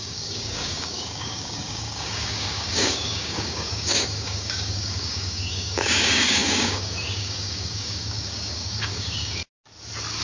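Outdoor woodland ambience: a steady high insect drone over a low hum. Two short crackles come about two and a half and four seconds in, and a longer rustle follows around five and a half seconds in, from monkeys moving through leaves and brush.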